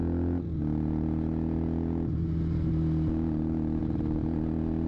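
Benelli TNT 300's parallel-twin engine running through an aftermarket SC Project exhaust while riding. The note breaks briefly about half a second in and again around two seconds in, then holds steady.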